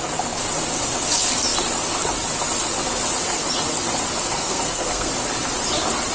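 Lauki kofte (bottle-gourd and gram-flour dumplings) sizzling as they deep-fry in hot oil in a kadhai: a steady crackling sizzle, with one brief louder crackle about a second in.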